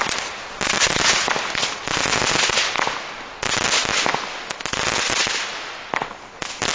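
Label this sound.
firework battery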